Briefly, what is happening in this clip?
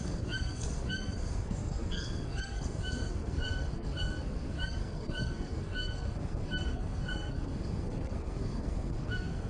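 White-throated toucan singing.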